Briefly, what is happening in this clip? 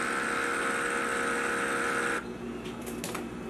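Sausage Maker handheld vacuum sealer pump running with a steady motor whine as it draws the air out of a reusable zipper bag through the bag's valve.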